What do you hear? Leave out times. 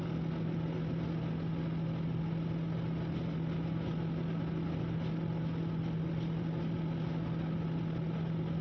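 Steady machinery drone heard inside a merchant ship: the ship's engines and machinery running without change, with a strong low hum over a constant hiss.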